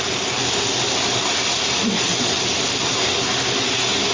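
Garlic frying in a hot pan, a steady sizzling hiss.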